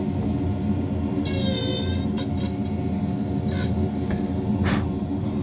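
Marathon micro carver running at high speed with a fine Kutzall taper burr cutting into wood, a steady whine, with a few sharp clicks part way through.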